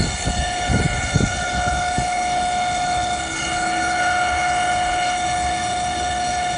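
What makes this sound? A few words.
hydraulic pump motor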